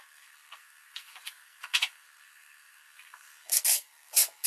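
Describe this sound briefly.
Sandpaper on a sanding block rubbed by hand along a wooden frame, in scattered light rasping strokes.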